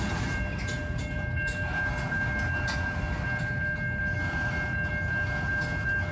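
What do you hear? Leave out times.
Covered hopper cars of a freight train rolling past at speed: a steady low rumble with scattered sharp clicks from the wheels on the rails. Over it, a steady high ringing tone with several pitches holds throughout.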